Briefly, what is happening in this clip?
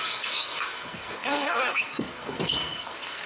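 Shrill, wavering squeals from a yellow-throated marten and a langur locked in a fight, in three loud outbursts.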